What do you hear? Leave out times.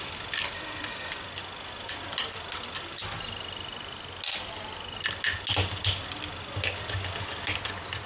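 Small sharp clicks and metal taps of a screwdriver working the screws out of a laptop hard disk's metal holder, with the holder and drive being handled; scattered light ticks.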